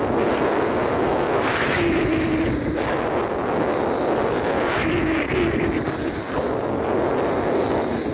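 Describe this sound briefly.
Wind buffeting the microphone of a downhill skier.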